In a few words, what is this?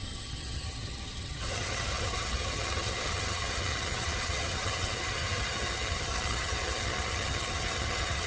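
water flow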